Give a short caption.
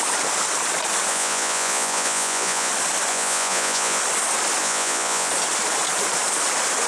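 Rocky creek rushing over boulders in small rapids, a steady, even rush of water, with a few light clicks.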